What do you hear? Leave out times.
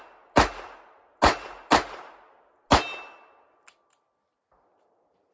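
Ruger LCR .22 LR revolver firing Winchester Super X bulk .22 LR rounds.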